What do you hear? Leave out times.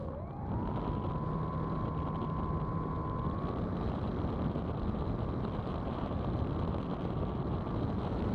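Electric motor and propeller of a HobbyKing Cloudsurfer RC glider whining under power, heard through the onboard action camera, with wind rushing past.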